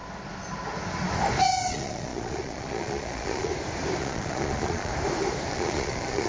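ES1P Lastochka electric multiple unit passing at speed. A rising rush as it approaches peaks as the front goes by about one and a half seconds in. A steady rush follows, with a regular clatter of wheels over the rails, about two beats a second, as the carriages stream past.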